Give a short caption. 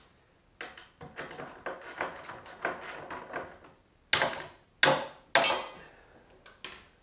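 Metal tools and hardware clanking and clinking while a carbide runner is fitted to a snowmobile ski.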